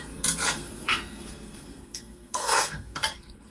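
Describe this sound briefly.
A spoon stirring a wet tomato masala sauce in a metal pan, freshly thinned with a little water.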